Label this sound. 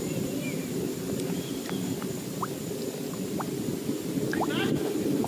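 outdoor ambience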